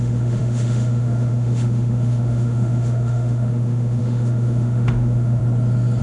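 A steady low electrical hum, with faint crinkling of a paper wrapper being handled.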